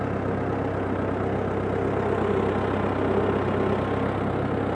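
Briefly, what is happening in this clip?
Small tractor's engine running steadily at constant speed as it drives in gear, towing a PTO-driven hay rake, with a thin steady whine over the engine for much of the time.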